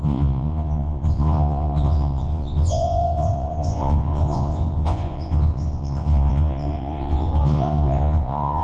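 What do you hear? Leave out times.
Pickup basketball game in a gym: a basketball bouncing on a hardwood court, sneakers squeaking and players shouting to each other, all echoing in a large hall.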